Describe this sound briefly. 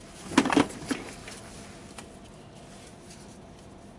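Metal parts and tools clinking on a workbench as a differential carrier with its ring gear is handled.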